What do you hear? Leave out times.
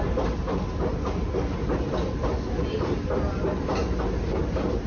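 Subway station escalator running.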